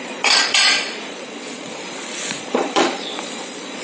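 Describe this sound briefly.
Metal pot lid clanking against the rim of a cooking pan as it is lifted off and set down.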